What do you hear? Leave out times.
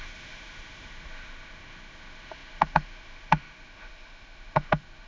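Ocean surf on the beach heard as a steady hiss.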